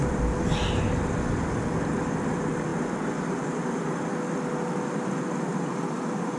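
Steady background hiss with a faint, constant hum running under it.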